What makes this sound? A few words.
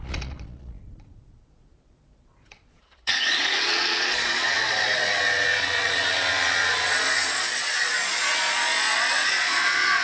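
power tool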